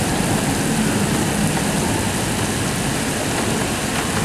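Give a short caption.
Heavy rain falling steadily through a thunderstorm.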